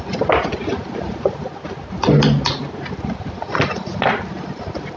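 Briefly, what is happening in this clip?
Handling of a school folder, books and a fabric backpack.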